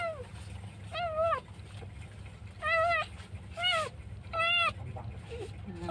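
Kitten meowing: five short, high meows about a second apart, each rising then falling in pitch, followed by a lower, drawn-out call near the end.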